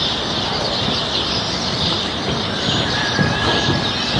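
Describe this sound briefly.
A dense chorus of small birds chirping and twittering over a low outdoor background.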